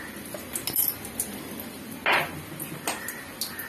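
A metal spoon clinking against a stainless steel bowl: four sharp clinks, the loudest a little past halfway.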